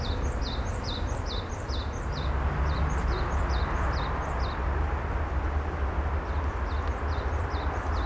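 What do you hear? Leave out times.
Outdoor rural ambience.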